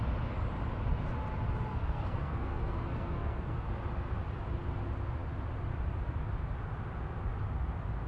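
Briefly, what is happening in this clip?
NJ Transit diesel locomotive and multilevel passenger cars running on the rails.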